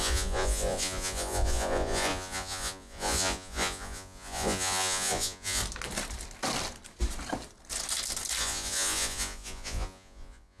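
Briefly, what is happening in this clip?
Hands opening a cardboard trading-card box and crinkling and tearing open foil card packs: irregular rustling, crinkling and tearing with small clicks and knocks.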